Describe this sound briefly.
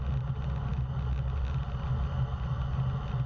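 Wind rushing over an action camera's microphone on a road bike moving at racing speed: a loud, steady low rumble with road noise from the bike.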